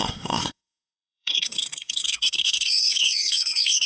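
A sleeping person's snore trails off and stops; after a short silence, a run of high-pitched, fast-wavering squeaks and chirps starts and carries on.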